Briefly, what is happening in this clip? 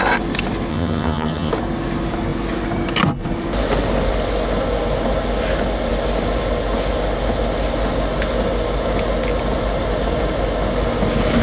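A person handling gear and clothing in a cramped van interior.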